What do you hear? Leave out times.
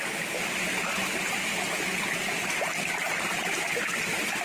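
Shallow stream running steadily over rock.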